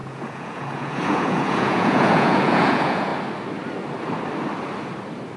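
Small surf breaking and washing up a sandy beach: one wave surges in about half a second in, swells to a peak, then draws back.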